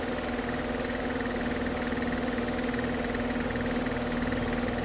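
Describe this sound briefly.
A machine running with a steady, unchanging hum made of several held tones.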